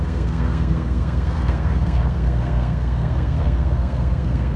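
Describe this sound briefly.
Radial engines and propellers of a B-17 Flying Fortress running loud as it taxis past.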